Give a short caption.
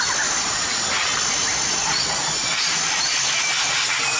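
Nature ambience of insects and birds.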